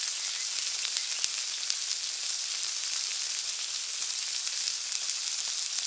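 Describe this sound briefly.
Ribeye steak sizzling in butter on a hot flat steel griddle: a steady frying hiss that eases slightly over time.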